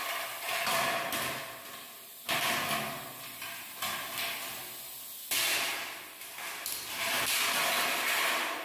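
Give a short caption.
Tin snips cutting galvanized perforated metal angle bead, the metal strips clinking and rattling as they are handled.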